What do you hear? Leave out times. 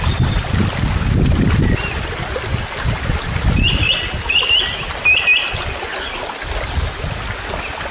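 Small, clear stream babbling steadily over stones, with a bird calling.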